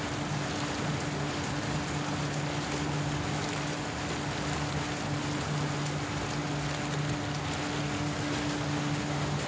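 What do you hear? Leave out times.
River ferry under way: its engine runs with a steady low hum while water rushes and splashes along the hull.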